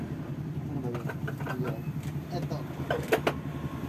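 Light clicks and knocks of things being handled close to the microphone, in two short clusters about a second in and past three seconds, over a steady low hum.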